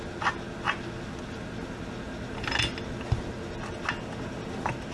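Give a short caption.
Sharp metallic clicks and clinks, about ten at irregular intervals, as the shift drum of a 2005 Suzuki RM-Z250 transmission is turned by hand, moving the shift forks and sliding the steel gears into different gear positions.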